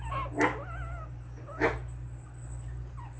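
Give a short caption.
Three-week-old Pomeranian puppies making many short, wavering squeaks and whimpers.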